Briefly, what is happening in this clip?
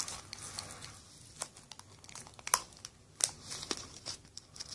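Close-up handling of small fishing-reel parts and a replacement ball bearing: a run of light clicks and rustling.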